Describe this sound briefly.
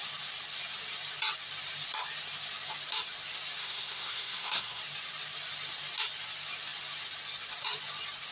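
Sliced pork, pork sausage and garlic frying in oil in a nonstick pan: a steady sizzle with scattered pops and crackles of spitting fat.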